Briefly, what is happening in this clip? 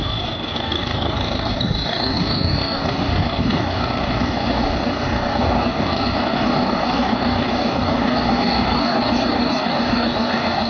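Diesel engine of a Soviet ChTZ T-130/T-170-series crawler bulldozer running steadily as the machine works, pushing soil with its blade. A thin high whine drifts slowly up and down in pitch over the engine.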